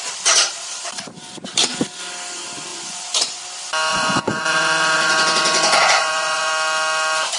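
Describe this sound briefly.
Pneumatic brad nailer firing again and again at irregular intervals, sharp cracks as it drives brads into pine table legs and finials.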